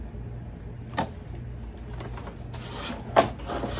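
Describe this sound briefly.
Clear plastic clamshell food packages being handled and set down.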